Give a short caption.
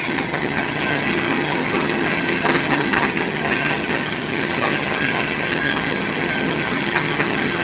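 A BNSF coal train's string of aluminum coal gondolas rolling past at close range: a loud, steady rolling noise of steel wheels on the rails.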